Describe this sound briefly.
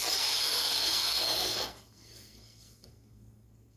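A person blowing breath into a latex balloon to inflate it.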